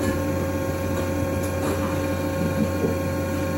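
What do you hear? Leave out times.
Steady electrical hum with a few scattered knocks.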